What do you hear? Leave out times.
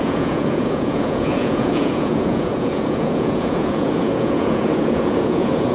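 Ezh3 metro train running through the tunnel.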